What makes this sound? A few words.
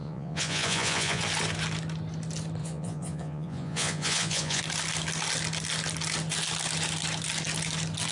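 parchment paper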